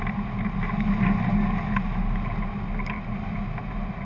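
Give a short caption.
Wind rushing over a camera mounted on a hang glider in flight, a steady noise with a couple of sharp clicks in the later part.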